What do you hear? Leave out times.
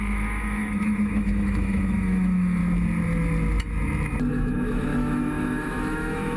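Citroën Saxo race car's engine heard from inside its cabin, driven hard: the pitch climbs.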